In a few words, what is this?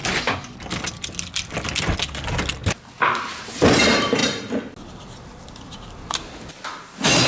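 cardboard box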